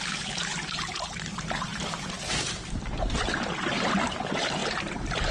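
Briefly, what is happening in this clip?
Creek water splashing and trickling as sticks and mud are pulled out of a beaver dam, with irregular small snaps and knocks of wood throughout.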